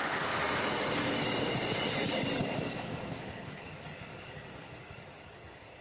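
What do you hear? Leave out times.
DB Class 628 diesel multiple unit passing over the level crossing.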